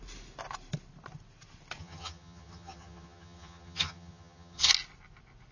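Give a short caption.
Plastic door trim panel of a Renault Clio 1 being handled and fitted by hand.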